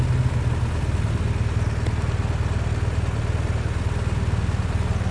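Police motorcycle engine running steadily, heard close up from the bike itself, its note easing slightly about half a second in.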